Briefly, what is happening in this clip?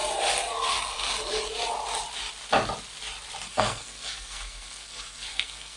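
Strips of seasoned beef with onion and green pepper sizzling in a nonstick frying pan while a silicone spatula stirs and scrapes through them.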